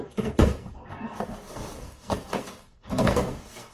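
Cardboard shipping boxes being handled and unpacked: a string of knocks and thumps, the loudest about half a second in, with rustling and scraping of cardboard in between.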